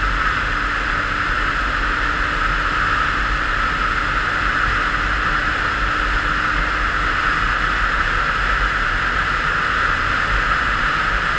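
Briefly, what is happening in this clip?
Derbi Senda Xtreme 50's single-cylinder two-stroke engine running steadily at cruising speed, mixed with wind rush from riding.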